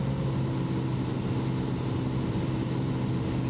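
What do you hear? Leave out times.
Cessna 172M's four-cylinder Lycoming engine and propeller running steadily in flight, heard from inside the cabin.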